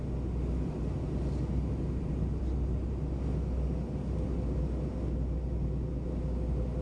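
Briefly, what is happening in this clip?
Steady cabin roar of an Airbus A320-232 in descent, engine and airflow noise heard from a window seat.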